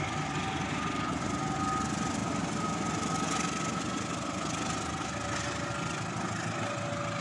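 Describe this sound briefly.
KAI CC 206 diesel-electric locomotive passing close by with its diesel engine running.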